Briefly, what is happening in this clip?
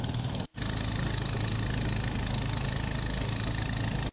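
A small boat engine running steadily at an even speed.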